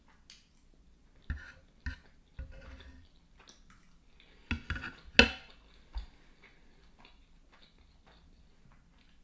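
Metal fork scraping and tapping on a wooden cutting board while the last scraps are picked up, with some chewing. A sharp clack about five seconds in as the fork is set down on the board.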